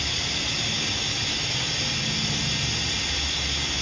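Steady hiss with a low hum underneath from the cooker running under the water-bath canner.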